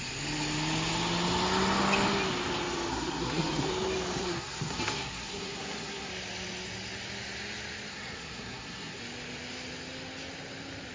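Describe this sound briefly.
Diesel truck engine pulling away through its gears, its pitch rising and dropping at each shift.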